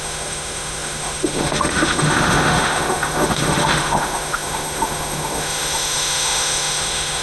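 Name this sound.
scuba regulator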